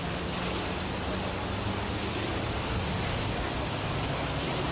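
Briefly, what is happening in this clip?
Steady rushing outdoor background noise with a faint low hum underneath and no distinct events.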